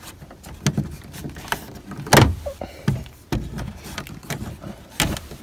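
Scattered clicks and knocks from the interior door panel of a Chevrolet Silverado pickup being worked loose by hand, with one sharp, loud knock about two and a half seconds in and another near five seconds.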